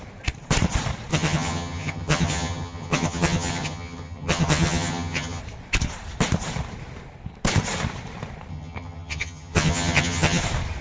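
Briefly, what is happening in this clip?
Aerial firework shells bursting in rapid, irregular succession.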